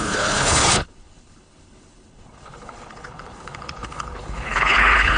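Film trailer soundtrack playing: a loud noisy sound cuts off abruptly about half a second in, then after a quiet stretch a rapid, even ticking builds into a loud burst near the end.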